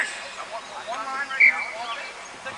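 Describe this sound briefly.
Men's voices shouting at a distance across an open field, calls and instructions too far off to make out.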